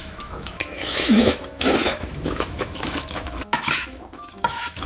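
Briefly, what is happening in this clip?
Close-miked eating sounds: wet chewing and smacking of sauce-coated rice, with a wooden spoon scraping and stirring in a metal pan.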